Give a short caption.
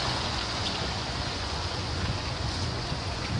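Steady road traffic noise from a queue of cars crawling on a wet, slushy road: a low engine rumble with tyre hiss on the slush.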